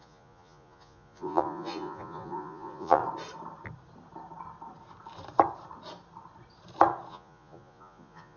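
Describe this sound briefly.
A vegetable peeler scraping the skin off a cucumber in many quick, faint strokes.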